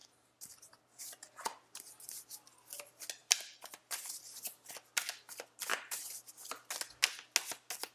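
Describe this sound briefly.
A tarot deck being shuffled by hand.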